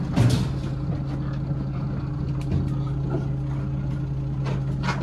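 A steady, low, even-pitched engine hum, with one short sharp noise about half a second in.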